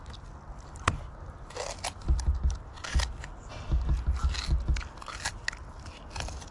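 A whole salmon being scraped with a knife and handled: scattered scrapes and clicks, with a few dull knocks around the middle.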